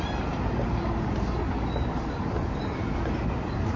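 Open-air park and street ambience: a steady low rumble of traffic, with one short high-pitched wavering call in the first half-second.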